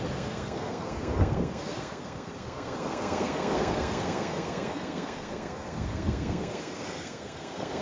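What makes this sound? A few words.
ocean waves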